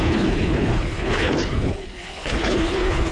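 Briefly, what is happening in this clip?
Knobby mountain-bike tyres humming on a paved pump track at speed, with wind rumbling over the camera.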